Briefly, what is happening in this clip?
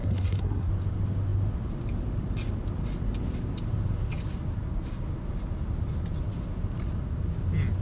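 Steady low road rumble inside a moving car's cabin.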